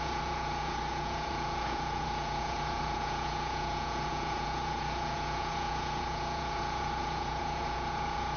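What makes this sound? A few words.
air compressor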